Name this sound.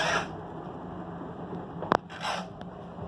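servo motor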